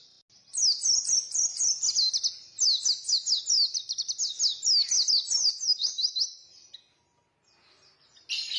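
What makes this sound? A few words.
white-eye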